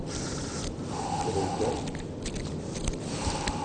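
A man's faint breathing and sniffing, with a few light clicks and taps.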